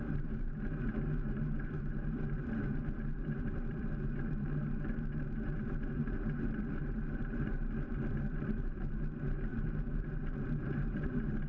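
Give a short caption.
Steady ride noise of a BMX bike rolling on asphalt, picked up by a camera mounted right beside the wheel: tyre and road rumble with a constant droning hum.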